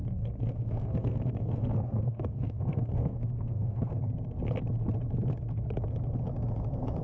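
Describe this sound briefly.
Steady wind rumble on the microphone of a camera mounted on a mountain bike riding fast along a dirt trail, with frequent small rattles and knocks from the bike going over the ground.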